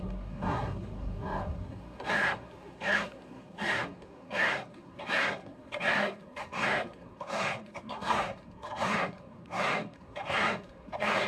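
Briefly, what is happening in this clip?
Wood being turned on a treadle-driven pole lathe.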